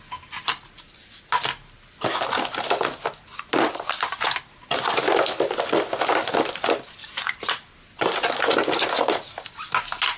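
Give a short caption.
Plastic K-Cup coffee pods being slid one by one into the wire slots of a metal pod carousel.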